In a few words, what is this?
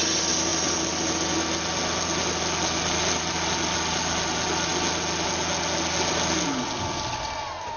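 lathe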